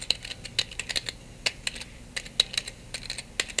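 Computer keyboard typing: a run of quick, irregular key clicks.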